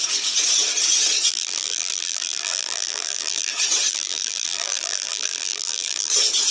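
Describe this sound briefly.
A utensil stirring and scraping thick, reduced milk around the inside of a pan in quick, continuous strokes, a steady rasping rub. The milk has cooked down to the drying stage, where it has to be stirred without stopping so that it does not burn.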